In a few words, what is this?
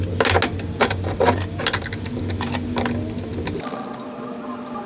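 metal mold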